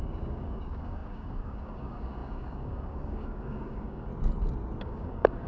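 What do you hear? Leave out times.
Steady low road and engine rumble of a car driving, heard from inside the cabin.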